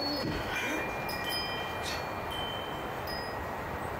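Chimes ringing: several clear high tones at different pitches, sounding one after another and each held for a second or so, with two short knocks among them.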